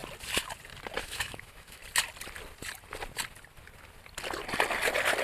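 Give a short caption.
Loose gravel and pebbles clattering and scraping in short clicks as they are dug out by hand.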